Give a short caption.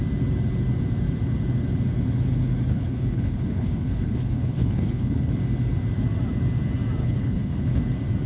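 Steady drone of a small Cessna plane's engine and propeller heard from inside the cabin in level flight: a low hum with a thin steady high tone above it.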